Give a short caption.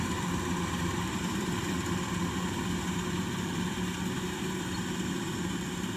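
Kubota DC-105X rice combine harvester's diesel engine running steadily under load as it cuts and threshes rice: a loud, even drone with a low hum.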